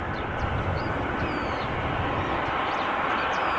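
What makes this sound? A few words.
jet airliner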